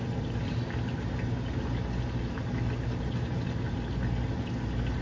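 Steady low hum with a few faint light clicks.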